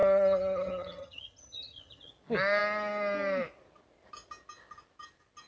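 Sheep bleating twice: a call lasting over a second, then a shorter second call after a pause of about a second. Faint, quick, repeated ticking follows.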